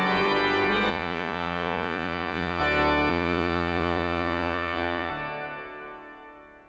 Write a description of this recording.
Inside of the church of Aarau there is a rehearsal with the organ.